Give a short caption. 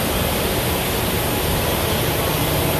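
Steady noise of distillery machinery and air handling on the production floor.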